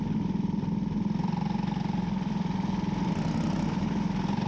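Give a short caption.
Cadet wing kart's small engine idling steadily, recorded on board at close range, with no revving.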